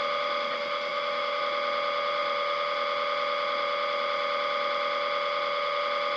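Steady electrical hum and whine of several fixed tones over a faint hiss, unchanging throughout: background noise of the recording setup.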